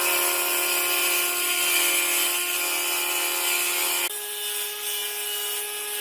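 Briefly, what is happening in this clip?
Combination jointer-thickness planer running and planing wooden boards: a steady cutterhead whine over the hiss of shavings being cut. There are brief drops in level between passes, and the machine's pitch shifts a little from one pass to the next.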